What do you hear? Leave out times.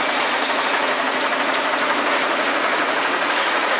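Steady mechanical din of a shallot sorting line running: the conveyor belt and roller bed turning, with a constant hum under it.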